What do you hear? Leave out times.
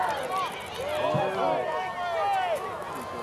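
Football crowd of many voices shouting and cheering a long run.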